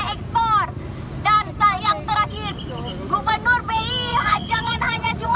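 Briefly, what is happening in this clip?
A protester's voice shouting an oration through a megaphone.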